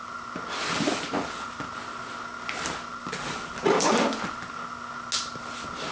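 A cardboard box being handled and turned over by hand: the cardboard scuffs and rubs, with a few sharp taps and a louder knock about three and a half seconds in as the box is laid on a wood floor. A faint steady hum sits underneath.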